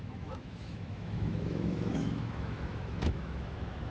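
Audi A3's engine idling with a steady low rumble, with a single thump about three seconds in.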